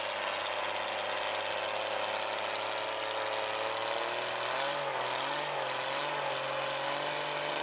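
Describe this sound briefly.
Farmall 460 tractor engine running hard under load while pulling a sled.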